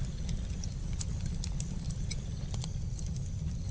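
Wood fire crackling in a metal fire pit: scattered sharp pops and snaps over a steady low rumble.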